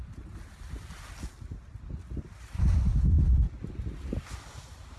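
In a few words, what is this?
rake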